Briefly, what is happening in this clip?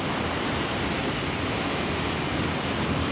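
A freight train of open-top wagons rolling past close by, its wheels clattering steadily over the rails, with a faint thin high tone under the noise.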